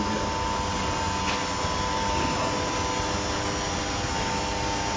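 Steady drone of machinery with a constant hum running through it.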